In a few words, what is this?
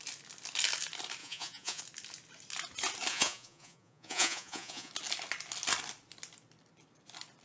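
foil wrapper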